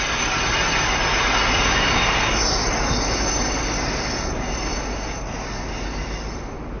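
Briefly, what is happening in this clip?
High Speed Train (InterCity 125) moving through the station, its Mark 3 coaches rolling past over a steady low diesel rumble from the class 43 power cars.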